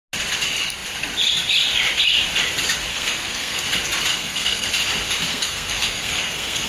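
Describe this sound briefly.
Birds chirping.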